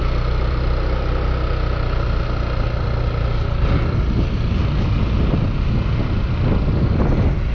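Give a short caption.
Small motor scooter engine running steadily while riding, with wind and road noise on the microphone.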